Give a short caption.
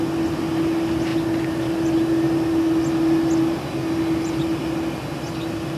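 An Airbus A330-203's General Electric CF6-80E1 turbofan engines running steadily at low power as the airliner taxis past.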